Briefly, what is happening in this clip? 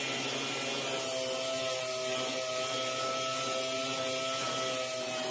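Air-powered orbital sander running steadily on 150-grit paper, sanding body filler on a steel door panel: a constant whine over a hiss of air.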